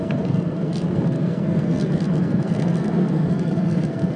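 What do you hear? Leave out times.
Cabin noise of a Boeing 777-300ER rolling out on the runway after landing: a steady rumble from the GE90 engines and the wheels.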